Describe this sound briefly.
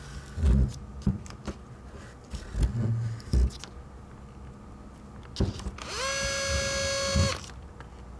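Scattered taps and clicks of handling.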